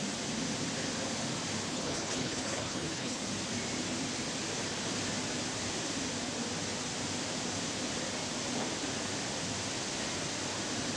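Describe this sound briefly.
A steady, even rushing noise with no clear pitch or rhythm, unchanging throughout.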